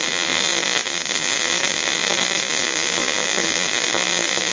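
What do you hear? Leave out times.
MIG welding arc from an Eastwood MIG 250 feeding 0.025 in wire into steel, a steady crackle as a vertical-up weld is run without a break.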